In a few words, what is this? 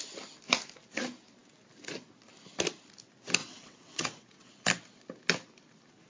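slime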